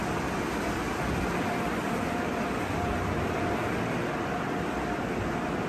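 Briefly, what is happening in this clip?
Sonny's conveyor car wash tunnel in operation: spinning cloth wash brushes, water spray and equipment motors make a steady, even noise, with a faint whine that comes and goes.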